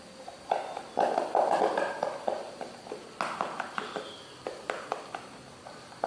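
A small plastic hair-dye bottle being squeezed and worked over a plastic bowl: a run of irregular sharp taps and clicks, busiest about one to two seconds in, then thinning out to single clicks.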